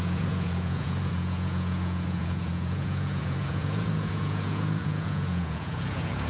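Classic Porsche 911's air-cooled flat-six engine idling with a steady low note, the pitch rising slightly near the end.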